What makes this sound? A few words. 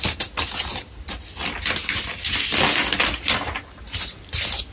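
plastic sleeve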